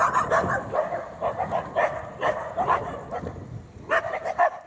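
Caramel-coloured street dogs barking aggressively at skaters, short sharp barks several a second, with a brief lull about three and a half seconds in before a few more.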